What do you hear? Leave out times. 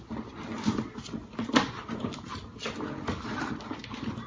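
A puppy scrambling around a plastic sit-and-spin toy on a hard floor: irregular clicks, knocks and scuffs of claws and plastic.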